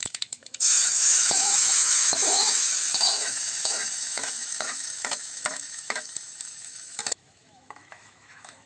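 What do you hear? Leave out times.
Hot oil sizzling loudly in an iron kadai as green leaves fry in it, with the clicks of a thin metal spoon stirring.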